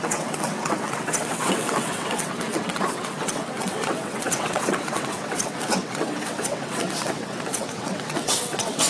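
International Harvester 10-horsepower Mogul single-cylinder engine running: a string of sharp clacks over a steady low hum.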